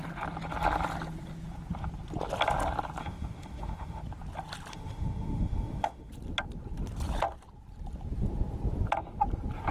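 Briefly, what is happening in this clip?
Wind buffeting a rod-mounted action camera and water sloshing.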